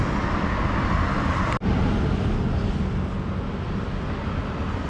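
Steady road traffic noise from the highway beside the stall, with no single vehicle standing out. The sound drops out for an instant about two seconds in.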